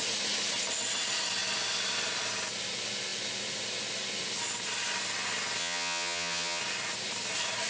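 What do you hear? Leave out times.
Belt grinder running with a steel round-knife blank pressed against the moving belt: a steady grinding hiss over the faint hum of the motor.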